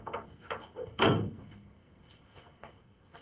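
A few scattered knocks and clunks of workshop handling around a car body on a rotisserie, the two loudest about a quarter second and almost a second in, then mostly quiet.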